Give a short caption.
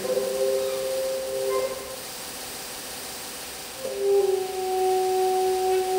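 Saxophone playing soft, nearly pure sustained notes.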